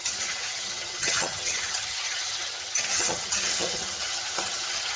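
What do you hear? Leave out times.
Potatoes and onion-ginger-chilli paste sizzling steadily in hot oil in a metal kadai while a metal spatula stirs them, scraping and knocking against the pan several times. This is the masala being fried down (kasha).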